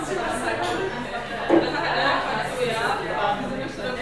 Im Café Lila in Regensburg. Innenaufnahme.